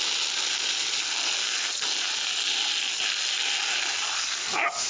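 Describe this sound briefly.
Steady hiss of a lawn sprinkler's water jet spraying over the grass.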